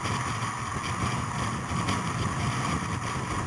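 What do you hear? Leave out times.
Motorcycle engine running steadily at road speed, mixed with wind rushing over the microphone.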